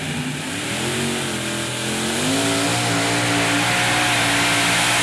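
Competition pulling tractor's engine revving up. Its pitch climbs about a second in and again about two seconds in, then holds at high revs as it grows louder into the pull.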